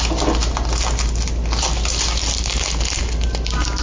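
Small plastic zip-lock bags of resin diamond painting drills being picked up and handled, the thin plastic crinkling in quick, irregular rustles throughout.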